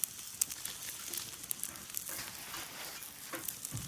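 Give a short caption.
Water at a rolling boil in a titanium canteen cup on a grill grate over a wood fire: a steady hiss and bubbling.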